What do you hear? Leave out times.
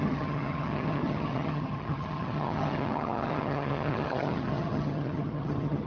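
Motorbike engine running steadily while riding along a road.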